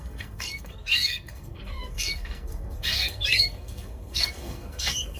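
Caged finches in a canary and greenfinch breeding setup chirping: a string of short, high calls, several sweeping quickly up or down in pitch, about nine over the few seconds.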